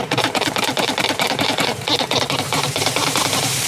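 Ribs being spritzed with a spray bottle on a hot smoker grate: dense, irregular crackling and sizzling with faint hissing.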